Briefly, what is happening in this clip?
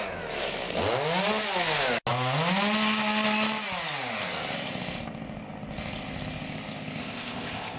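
Two-stroke chainsaw running loud, its engine revved up and let back down several times, the pitch rising and falling with each throttle burst, with stretches of steady running in between.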